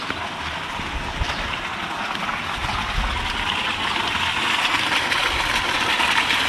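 Steady wind noise outdoors, with irregular low rumbles of wind buffeting the microphone, growing a little louder about two and a half seconds in.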